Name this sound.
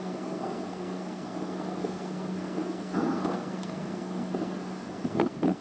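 door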